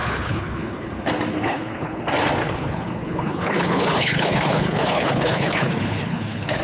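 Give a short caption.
Backhoe loader's diesel engine running and working under load, its level rising and falling as the bucket digs soil from a trench and swings it over to dump into a tipper truck, with scraping and knocks from the bucket in the earth.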